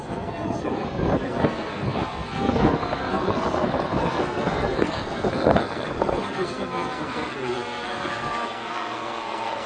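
Radio-controlled model warbirds flying overhead, their propeller engines droning. In the second half this settles into a steady engine note with several tones; the first half is rougher and broken by knocks.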